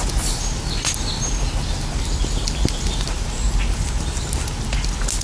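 Wood campfire crackling, with scattered sharp pops, two of them loud, over a low steady rumble.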